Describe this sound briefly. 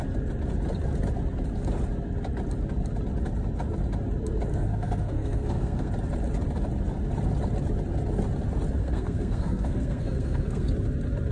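Toyota Land Cruiser 78 series Troopy driving over a rough, rocky gravel track, heard from inside the cabin: the engine runs steadily under the low rumble of tyres and suspension on the stones.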